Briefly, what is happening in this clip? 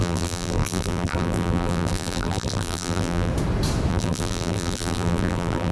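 Rustling and crackling of dry leaves and brush as someone in a ghillie suit moves low through forest undergrowth.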